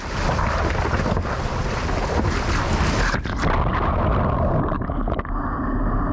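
Fast-flowing creek water rushing and splashing right at the microphone, with the camera down in the stream.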